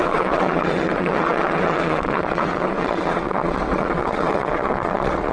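Studded fat-bike tires rolling over snow and frozen ground, a steady crunching noise dotted with many small clicks and rattles from the bike.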